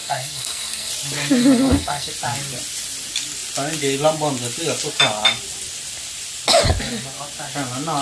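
Steady sizzling of a hot pot simmering on the table under short stretches of voices at a meal, with one sudden loud sound near the end.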